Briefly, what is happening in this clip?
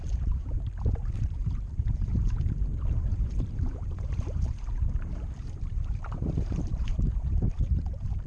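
Kayak paddle strokes dipping and splashing in the water, in irregular surges, with wind rumbling on the microphone.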